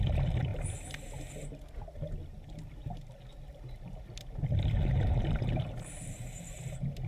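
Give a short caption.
Scuba diver breathing through a regulator underwater.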